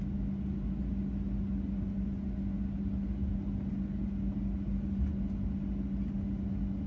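Cabin noise inside a Boeing 737-700 airliner: a steady hum with one strong low tone over a low rumble, the sound of the engines and air system heard from a forward window seat.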